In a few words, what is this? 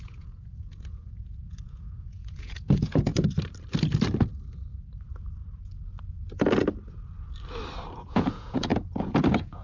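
kayak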